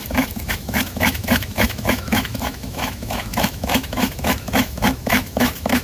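Knife blade scraping along fatwood in quick, even strokes, about three a second, shaving off tinder for lighting a fire. The strokes stop about five and a half seconds in.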